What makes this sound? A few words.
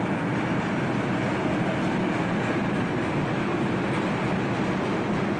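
freight train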